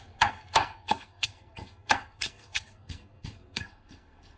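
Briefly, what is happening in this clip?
Pestle pounding fresh chillies, shallots, garlic, lemongrass and krachai into red curry paste in a mortar.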